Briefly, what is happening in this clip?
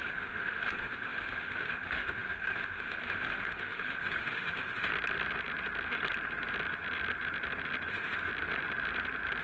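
Riding a bicycle along a rough asphalt cycle path, heard through a bike-mounted action camera: a steady rushing noise of wind and tyres, broken by sharp clicks and rattles as the bike and camera jolt over bumps and cracks.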